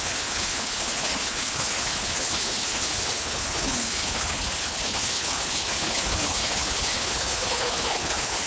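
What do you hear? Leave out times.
Waterfall cascading over rocks: a steady, even rush of water.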